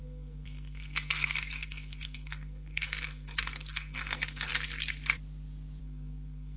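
Small hard plastic toy charms and keychain clips clicking and clattering against one another as they are scooped up and shuffled in the hands, in two spells of rapid clicks of about two seconds each.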